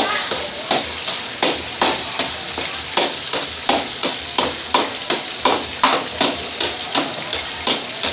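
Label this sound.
wok stirring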